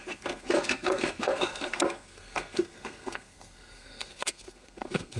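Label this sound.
hand handling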